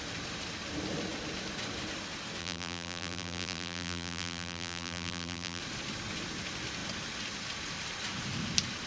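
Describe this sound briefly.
Steady rain falling during a thunderstorm, with several rolls of thunder.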